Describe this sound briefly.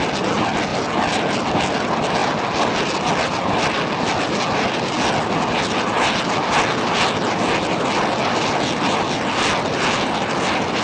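A multiple rocket launcher ripple-firing a long salvo of 122mm rockets: one rocket motor ignites after another so quickly that the launches merge into one continuous, loud rushing noise with a fine crackle, holding steady without a pause.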